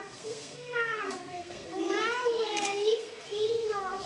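Young children's voices speaking or reciting, high-pitched.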